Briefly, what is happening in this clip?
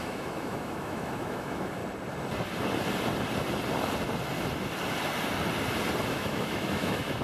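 Ocean surf breaking and washing up on a sandy beach, with wind buffeting the microphone.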